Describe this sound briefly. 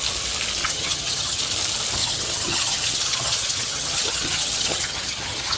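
Water falling in a rock-grotto waterfall, a steady even splashing hiss with a few faint drips.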